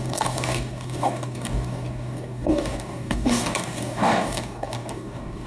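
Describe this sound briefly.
Shaving-cream slime being stirred by hand in a plastic tub: irregular crinkling, squishing and clicks, with a few sharper knocks against the plastic.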